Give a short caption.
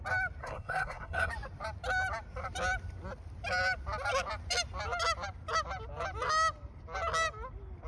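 A flock of Canada geese honking.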